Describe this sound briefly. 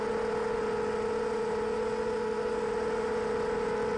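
Quadcopter's electric motors and propellers whining loudly and steadily in flight, picked up by the onboard camera.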